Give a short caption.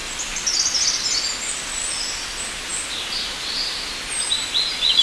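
Birds chirping and trilling: many short, high calls overlapping throughout, fairly faint over a soft hiss.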